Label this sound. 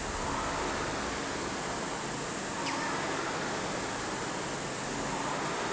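rowing machine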